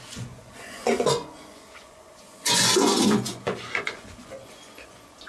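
Stainless-steel lid set onto a steel goulash kettle, clattering on the rim for under a second about two and a half seconds in, after a lighter knock about half a second in.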